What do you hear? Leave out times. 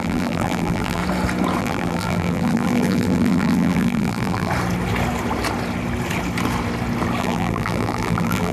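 Freestyle swimmer's arm strokes and kicks splashing the pool water, a run of short irregular splashes over a steady low hum.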